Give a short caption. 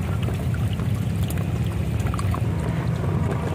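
Water pouring and trickling at a bamboo-screen fish trap lined with tarpaulin, with many small wet ticks and patters throughout, over a steady low background noise.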